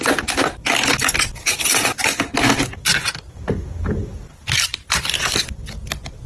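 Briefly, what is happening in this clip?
Glass skincare bottles and plastic makeup packages handled and set into an acrylic organiser and a drawer: many close clicks, taps and rustles.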